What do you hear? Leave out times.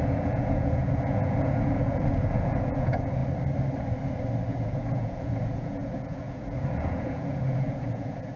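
Off-road vehicle's engine running steadily at low speed, heard from inside the cabin, with a low rumble and occasional small knocks and rattles as it drives over a rough sandy track.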